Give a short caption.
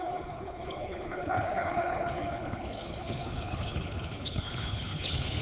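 Basketball dribbled and bouncing on a hardwood gym floor, a run of short knocks all through, with indistinct voices of players in the gym.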